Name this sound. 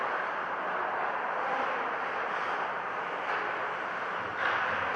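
vehicle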